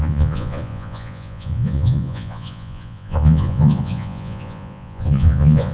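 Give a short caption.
Muffled underwater noise picked up by a camera in its housing hanging on a fishing line on the seabed.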